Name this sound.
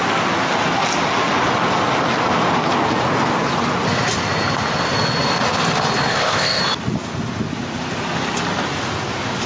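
traffic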